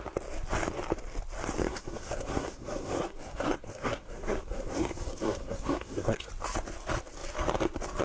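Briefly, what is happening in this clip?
Close-miked biting and chewing of soft freezer frost chunks: dense, continuous crunching.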